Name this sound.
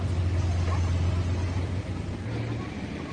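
engine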